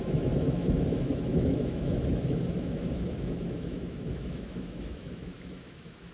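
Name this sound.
rumble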